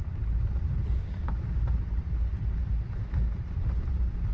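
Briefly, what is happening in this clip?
Steady low rumble of wind on the microphone of a camera riding on a moving bicycle, mixed with tyre noise from the road, with a few faint ticks.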